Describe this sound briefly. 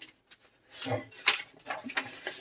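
Large sheets of printed paper rustling as they are handled and turned over, in irregular bursts with a few sharp crinkles and taps.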